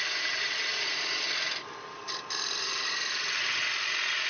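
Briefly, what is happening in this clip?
A gouge cutting the inside of a spinning she-oak bowl on a wood lathe, making a steady hiss as the shavings come off.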